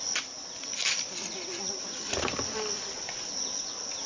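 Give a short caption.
A knife cutting raw peeled yam into chunks, with irregular sharp cuts and taps against the tuber.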